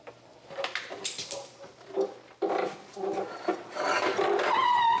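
Metal clunks, rattles and scraping from working a horizontal metal-cutting band saw: the bow is raised and the vise handled to free a freshly cut chunk of steel bar. The clatter is busiest and loudest near the end.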